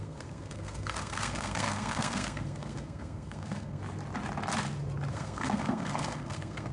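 Dry, dusty sand-cement block being crumbled by hand over a plastic bucket: gritty crunching and crackling as pieces break off and grains pour onto the bucket floor. It comes in several bursts, the longest about one to two and a half seconds in and others near five and six seconds.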